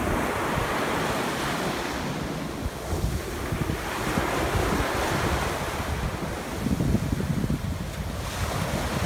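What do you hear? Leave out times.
Small waves washing up onto a sandy beach.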